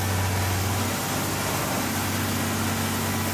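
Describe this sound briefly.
Komatsu PC1250 demolition excavator's diesel engine running under working load, a deep steady hum that dips and comes back several times as the hydraulics work the boom, over a constant noisy wash of machine and demolition noise.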